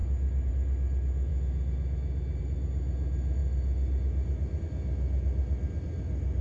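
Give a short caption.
Lake State Railway freight train led by EMD GP40-series diesel locomotives passing close by.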